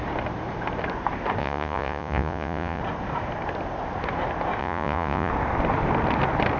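Wind rushing over the microphone of a camera riding on a moving bicycle, with road noise and many small rattles and clicks from the bike and its mount.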